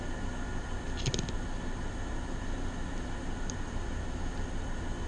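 Steady hum of air conditioners running, with a short cluster of light clicks about a second in and one more click about three and a half seconds in.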